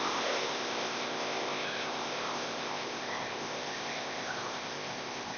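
Waterfall pouring into a rocky pool: a steady, even rush of water, with faint voices of people under it.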